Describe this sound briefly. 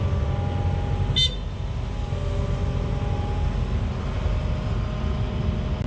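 Wheeled excavator's diesel engine running steadily, with a whine that shifts in pitch.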